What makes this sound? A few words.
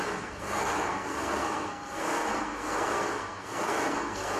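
rubbing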